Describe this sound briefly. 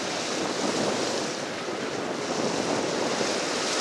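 River waves splashing and washing against a rocky shoreline, a steady rushing that swells and eases, with wind buffeting the microphone.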